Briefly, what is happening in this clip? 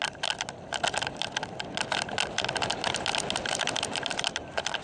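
Bicycle ridden fast down a rough dirt forest trail: the bike and its camera mount rattle and clatter in loud bursts over the bumps, with quieter stretches between.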